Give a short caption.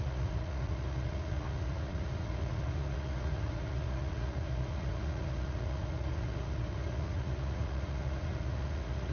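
Log loader's diesel engine idling steadily: a deep rumble with a steady whine on top.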